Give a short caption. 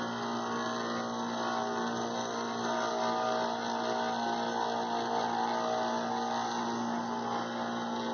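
Wood lathe running with a steady motor hum while a hand-held turning tool cuts a spinning wooden spindle, the cutting hiss swelling and easing as the tool works.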